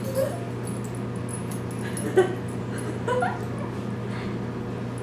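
A few short, high-pitched bursts of laughter and squeals, over a steady low hum.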